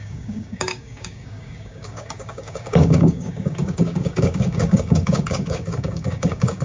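Cake batter being mixed by hand in a bowl, the utensil clattering quickly against the bowl's side, with a loud knock about two and a half seconds in.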